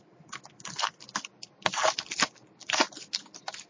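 Foil wrapper of a Panini Prizm trading-card pack being torn open and crinkled by hand: a string of short crackling rustles.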